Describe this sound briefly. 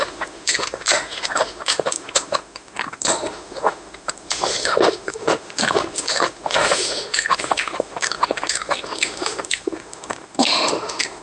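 Close-miked chewing and biting as a person eats rice and curry by hand, with many short sharp mouth clicks.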